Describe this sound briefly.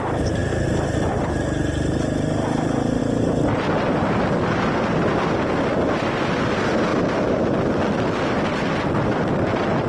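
Motorcycle engine running under way, mostly buried in wind rushing over the microphone.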